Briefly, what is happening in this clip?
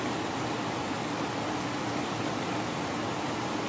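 Heavy rain falling steadily.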